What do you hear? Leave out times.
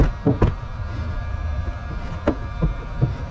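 Hand squeegee worked over wet paint protection film on a car hood, making irregular short clicks.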